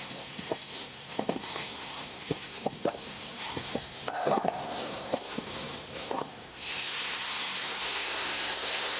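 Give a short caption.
Grated carrot and onion frying in oil in a cast-iron pan, with a spoon scraping and clinking against the pan.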